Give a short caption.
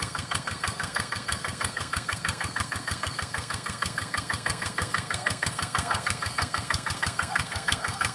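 Single-cylinder diesel engine of a G1000 two-wheel hand tractor running with a steady, rapid chugging beat while it drives its cage wheels through the paddy.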